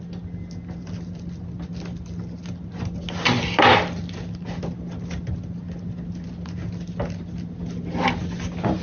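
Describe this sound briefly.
Rustling and crinkling of artificial plastic fern and flower stems being handled and pushed into a grapevine wreath.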